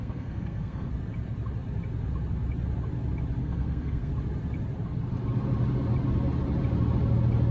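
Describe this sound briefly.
Semi-truck diesel engine and road noise inside the cab while driving: a steady low rumble.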